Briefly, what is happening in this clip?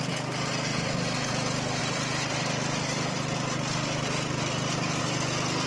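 Small single-cylinder petrol engine of a motorized wheelbarrow running steadily, growing louder.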